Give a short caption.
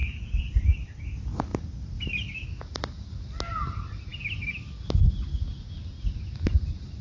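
Wild birds calling in scrub forest.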